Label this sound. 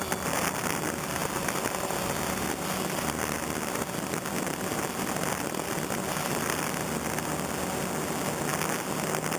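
drone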